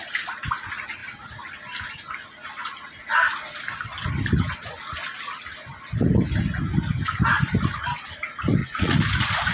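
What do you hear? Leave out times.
Water gushing and splashing in a concrete catfish pond.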